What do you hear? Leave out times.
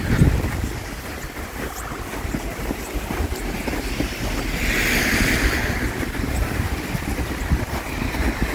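Wind buffeting a handheld camera's microphone in a steady low rumble on a snowy street.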